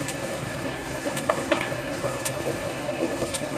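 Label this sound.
lathe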